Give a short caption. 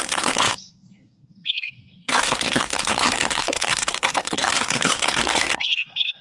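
Wet concrete slurry pouring from a small mixer drum in four long spells of dense splashing noise, each cut off abruptly.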